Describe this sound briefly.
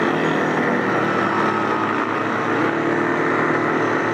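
Quad bike engine running steadily under way along a dirt track, heard close up from on board the machine, its pitch rising and falling gently with the throttle.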